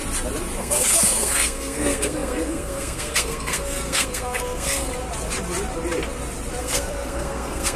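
Coach bus cabin in slow traffic: the engine drones low and steady, with a short burst of air hiss about a second in and scattered clicks and rattles.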